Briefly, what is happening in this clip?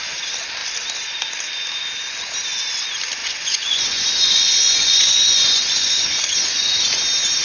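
iRobot Roomba 870 robot vacuum running: a steady mechanical whirring hiss with a thin high whine. It swells louder several times as the robot moves about.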